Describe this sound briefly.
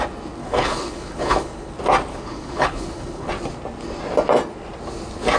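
Kitchen knife slicing and dicing salami on a wooden cutting board.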